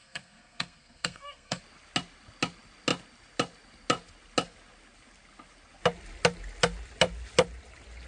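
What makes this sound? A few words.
wood knocking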